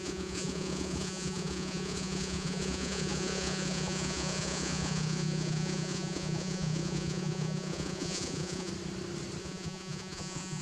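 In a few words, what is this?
engine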